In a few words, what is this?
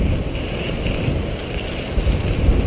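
mountain bike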